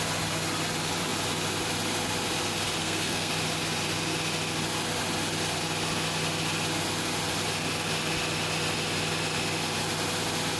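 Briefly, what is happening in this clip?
2x72 belt grinder running with a forged steel knife blade pressed against the edge of the abrasive belt to cut in a choil. A steady grinding hiss sits over the steady hum of the motor and belt.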